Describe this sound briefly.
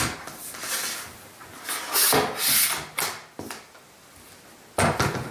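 Wooden parts of a homemade optical bench being slid and repositioned by hand: several separate scrapes and knocks of wood on wood.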